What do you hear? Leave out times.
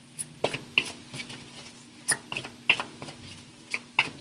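A deck of cards being shuffled by hand: faint, irregular clicks and taps of cards against each other.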